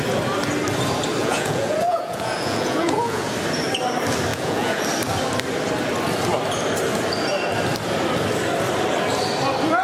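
Basketballs bouncing on a hardwood gym floor during dribbling drills, with many overlapping voices chattering in the large, echoing hall.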